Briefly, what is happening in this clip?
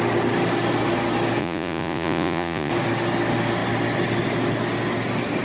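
Pump motors of a developer processing machine running steadily, giving a hum with a held tone over a wash of noise.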